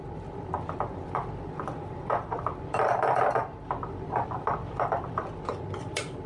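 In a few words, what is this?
whisk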